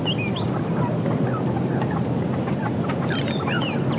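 Birds chirping, many short high calls scattered throughout, over a steady background hush of outdoor ambience.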